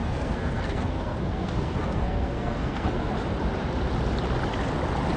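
Steady wind rumbling on the microphone, with small ocean waves washing against shoreline rocks.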